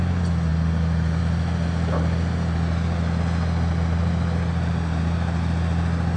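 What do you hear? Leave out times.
Komatsu PC350LC long-boom excavator's six-cylinder diesel engine running steadily under work.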